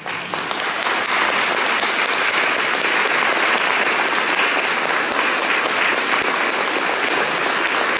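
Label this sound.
audience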